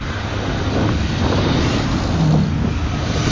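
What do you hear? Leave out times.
Motorcycle engine running and wind rushing over the microphone as the bike rides through traffic.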